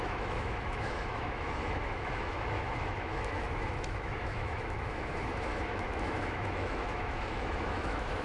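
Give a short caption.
Steady, loud wind noise buffeting the microphone of a road bike's action camera, mixed with the rumble of the tyres rolling on rough tarmac.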